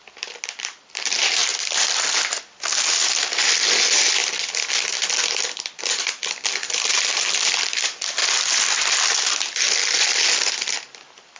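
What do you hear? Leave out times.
Clear plastic bags of LEGO bricks crinkling as they are picked up and handled one after another, in repeated bursts with short pauses between.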